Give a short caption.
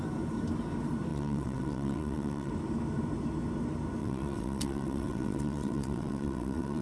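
Steady cabin drone inside a Boeing 737-900ER on the ground: a low hum with a few steady whining tones over it, unchanging throughout.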